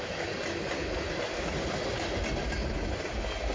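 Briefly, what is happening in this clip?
Freight cars of a Canadian National manifest train rolling steadily past on the track: a continuous din of steel wheels on rail, strongest in the low end, with scattered clicks.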